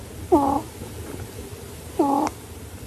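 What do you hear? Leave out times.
A sleeping ferret snoring.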